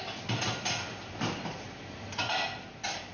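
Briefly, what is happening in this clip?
Kitchen clatter during service: plates, pots and utensils clinking and knocking against each other and on steel counters, many times over.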